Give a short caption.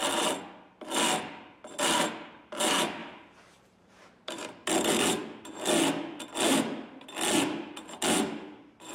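Hand file rasping on the hardened steel tip of a broken screwdriver clamped in a vise, reshaping the damaged tip.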